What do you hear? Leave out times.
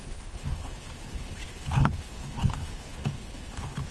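Handling noise from a small camera hanging on a fishing line.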